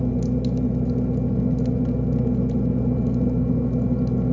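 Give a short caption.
Kitchen garbage disposal motor running with a steady hum while it churns a foaming disposal-cleaner scrubbing packet, with a few light ticks.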